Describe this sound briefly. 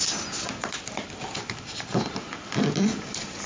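Sheet of origami paper being folded and creased by hand: scattered crinkles and crackles as the flaps are pressed flat. The paper is slightly plasticky, coated stock, which makes a crinkly noise when folded.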